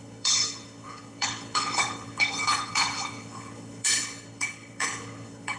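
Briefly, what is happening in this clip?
A metal spoon scraping and knocking the inside of a metal saucepan to get the last raspberry coulis out into a mesh strainer.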